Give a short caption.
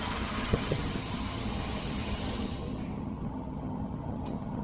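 Compressed air hissing steadily through a CNC plasma cutter's torch with no arc struck, the machine pushing air but not cutting.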